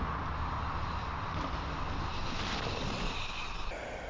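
Steady noisy rush of a mountain bike being ridden fast down a dirt trail: tyres rolling over loose dirt and leaves, with wind noise on the microphone.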